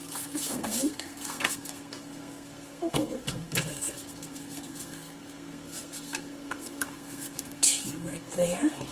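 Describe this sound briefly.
Paper being handled: a sheet of envelope paper lifted, unfolded and refolded, with scattered rustles, crinkles and light taps against the craft mat. A steady low hum runs underneath.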